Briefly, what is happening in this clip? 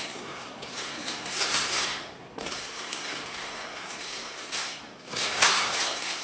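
Clear plastic backing film being peeled off a self-adhesive peel-and-stick backdrop.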